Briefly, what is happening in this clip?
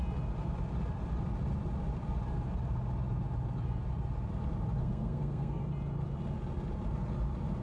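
Car engine and tyre noise heard from inside a moving car's cabin, a steady low drone.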